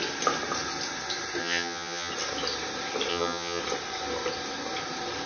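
Bathroom sink tap running steadily, with a few faint clicks.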